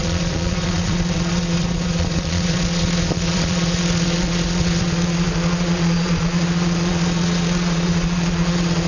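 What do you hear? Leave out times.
Quadcopter's electric motors and propellers humming steadily, heard from the camera mounted on the craft.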